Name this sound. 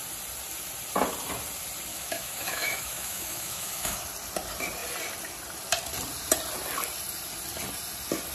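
frying pan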